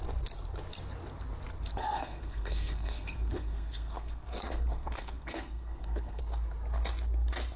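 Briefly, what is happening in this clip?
Close-miked chewing and crunching of braised chicken offal and noodles, a steady run of short, sharp wet mouth clicks and crunches.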